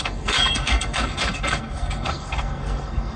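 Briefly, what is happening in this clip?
Wooden knocks and clunks as a wooden trestle is carried and set down against a stone wall.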